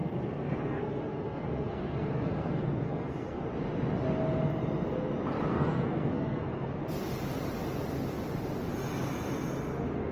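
R68 subway train rumbling along the platform and slowing to a stop, with a few short high squeals about halfway through.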